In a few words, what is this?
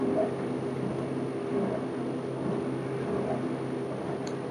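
room tone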